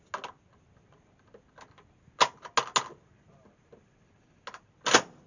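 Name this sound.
rifle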